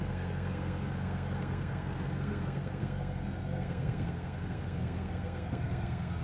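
Off-road jeep's engine running steadily while driving on a muddy track, heard from inside the cab, with a constant low pitch.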